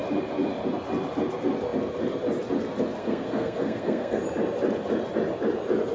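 Electric toy trains running past on their track, with a quick, even rhythm from wheels and motors.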